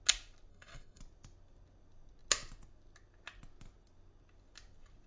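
Metal switch puller prying a Kailh Choc low-profile switch out of a keyboard: a string of small clicks and ticks, with two sharper clicks about two seconds apart.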